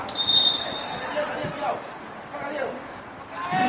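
A referee's whistle gives one short blast about half a second in, with players shouting on the pitch before and after it.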